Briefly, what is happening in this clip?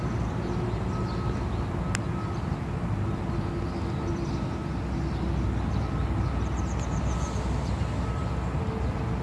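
Outdoor field ambience.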